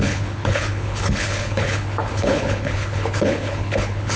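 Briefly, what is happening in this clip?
Pizza dough being kneaded energetically by hand in a large bowl, with the olive oil just added being worked in.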